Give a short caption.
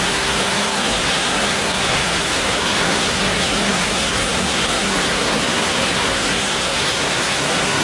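City plaza water fountain.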